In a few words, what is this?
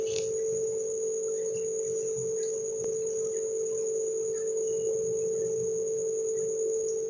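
tone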